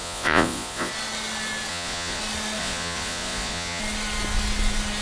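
A sharp knock, then a click as an electric palm sander is switched on; its small motor runs with a steady low hum.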